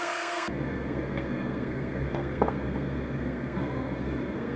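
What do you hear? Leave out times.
Steady low background hum.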